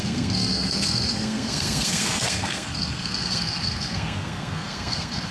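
Spinning reel whirring in short bursts as a hooked carp is played on the line, over a low wind rumble on the microphone, with a brief rush of splashing water about two seconds in.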